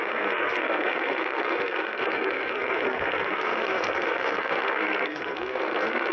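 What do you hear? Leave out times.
Static and hiss from a Kaito Voyager Pro radio's speaker, steady with a faint crackle: a weak, noisy signal with no clear voice or alert tone.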